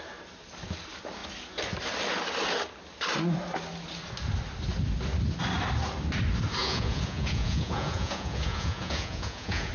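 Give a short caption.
A person walking through a narrow stone tunnel: footsteps and knocks on a debris-strewn floor and breathing close to the microphone, in an enclosed, echoing space.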